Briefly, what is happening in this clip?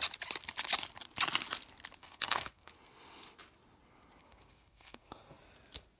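Foil wrapper of a Pokémon trading card game booster pack crinkling and tearing as it is pulled open by hand, in a long run of crackling rustles.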